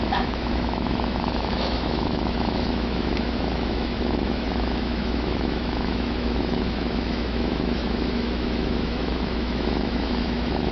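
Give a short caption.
Sleeping kitten purring steadily and softly.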